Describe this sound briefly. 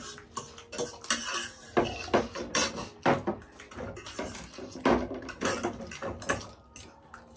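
Metal spoons clinking and scraping against steel bowls and ceramic plates as people eat, in many short irregular clicks.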